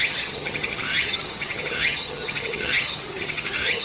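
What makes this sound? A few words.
cicada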